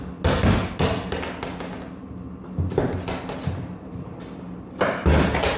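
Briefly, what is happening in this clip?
Thuds and knocks from a football being kicked and bouncing along a hallway, mixed with running footsteps on a wooden floor.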